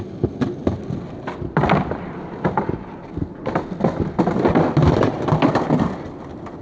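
Skateboard wheels rolling on paving, with a sharp clack near 2 seconds in, then about two seconds of scraping and clattering as boards slide along and knock against a wooden bench ledge, one board clattering off.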